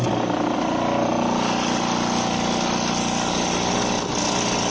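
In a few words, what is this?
air compressor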